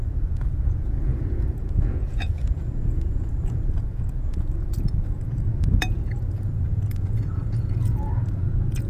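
A metal spoon and fork clinking and scraping against a glass plate in scattered sharp ticks, over a steady low hum.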